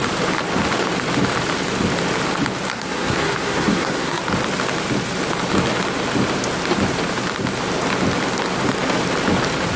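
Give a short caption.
Heavy rain falling on a car, a dense, steady patter of drops on the body and windows.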